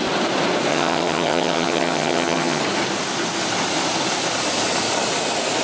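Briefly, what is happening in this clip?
Tank driving close by: loud, steady engine and running noise that goes on without a break.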